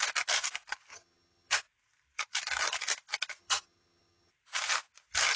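Dayan TengYun v2 magnetic 3x3 speedcube being turned quickly by hand: bursts of rapid plastic clicking as the layers snap round, with short pauses between the bursts.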